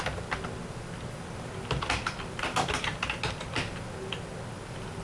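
Computer keyboard being typed on: a few keystrokes at the start, then a quick run of about a dozen keystrokes between two and four seconds in.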